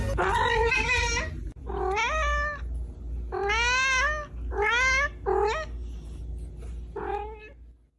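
A cat meowing about six times with short gaps between calls, each meow rising then falling in pitch.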